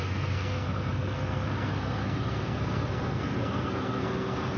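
Bus running on the road: a steady low engine and road rumble.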